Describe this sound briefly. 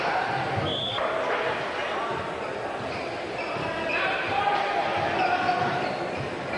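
Basketball game in a gym: a basketball bouncing on the hardwood floor under the steady chatter of crowd and player voices.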